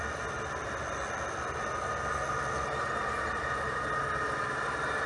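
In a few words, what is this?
model train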